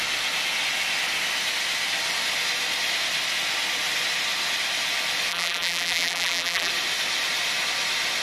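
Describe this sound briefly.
Large vertical band sawmill running steadily.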